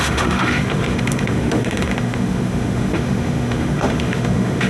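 Pages of a glossy photobook being turned and handled: a quick run of clicks and rustles in the first two seconds or so, then scattered clicks with one sharper one about four seconds in.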